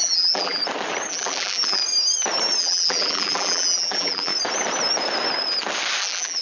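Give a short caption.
Fireworks display: a dense, continuous barrage of bursts and crackle with several high warbling whistles overhead.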